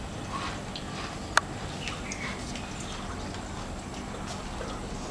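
Steady aquarium water noise from the filter and circulation, with scattered small drips and ticks and one sharp click just under one and a half seconds in.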